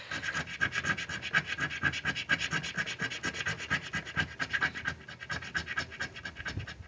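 A coin scraping the silver coating off a paper scratch-off lottery ticket in rapid back-and-forth strokes, many a second, which thin out and fade near the end.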